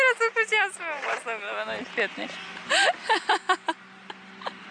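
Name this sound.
laughter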